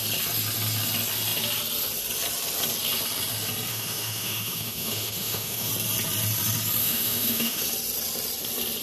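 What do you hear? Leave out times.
Clockwork mechanism of a 1950s Japanese tin wind-up skating chef toy running, with its roller skates rolling on a tabletop.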